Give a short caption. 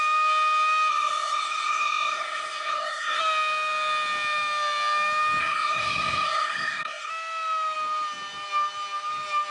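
Electric plunge router cutting a circular groove in pine boards: a steady high-pitched motor whine whose pitch sags and recovers as the bit bites into the wood.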